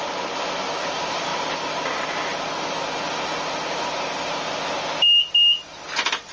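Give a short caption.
Diesel railcar idling at a standstill, heard from inside the driver's cab: a steady engine hum with a few clicks.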